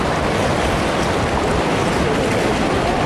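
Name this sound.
waterfall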